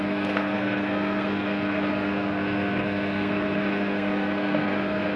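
Steady electrical hum with several fixed tones over a faint hiss.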